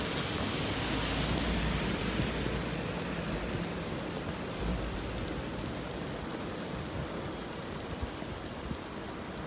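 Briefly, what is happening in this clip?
Steady rain falling on wet pavement and streets.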